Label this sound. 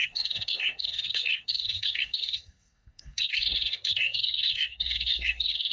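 songbird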